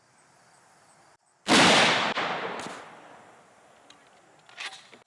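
A single .30-06 rifle shot about two seconds in, a sharp crack whose report echoes and dies away over a second or so.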